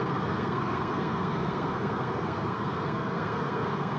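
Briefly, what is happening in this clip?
Heavy breaking surf from giant waves: a loud, steady roar with no pauses.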